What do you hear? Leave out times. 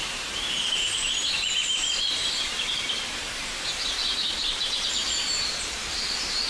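Small birds chirping and twittering in the background: many short high calls and quick trills, some rising or falling in pitch, coming irregularly over a faint steady hiss.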